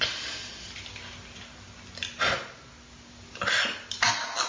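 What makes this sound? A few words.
plastic handling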